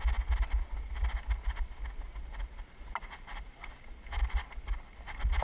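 Mountain bike riding over a rough dirt trail: a constant low rumble with irregular bumps and rattles, a sharp click about three seconds in and a heavier thump near the end.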